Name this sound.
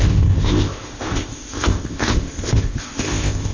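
footsteps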